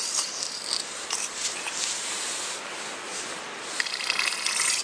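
Nylon tent fabric rustling as a baby grabs and rubs against the tent wall, with a louder, rapid scratchy rasp about four seconds in that lasts roughly a second.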